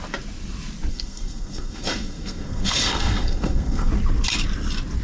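Spoons clinking and scraping on plates as several people eat a meal, with chewing; scattered sharp clicks, the loudest about four and a half seconds in.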